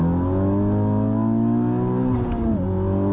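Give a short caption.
Big-turbo Honda Civic Type R's 2.0-litre turbocharged four-cylinder under full throttle, heard from inside the cabin.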